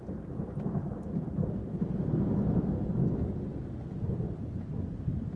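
Thunderstorm: a continuous low rumble of rolling thunder, swelling over the first couple of seconds and then holding steady.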